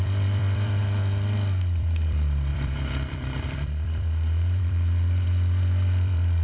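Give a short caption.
2006 Yamaha YZ250F's 250 cc four-stroke single-cylinder engine running hard while the bike is ridden.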